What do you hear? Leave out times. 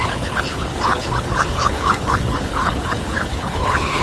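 Ducks calling softly.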